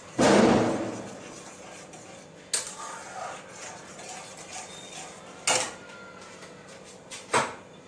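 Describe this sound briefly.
Metal cookware and utensils clanking and clinking.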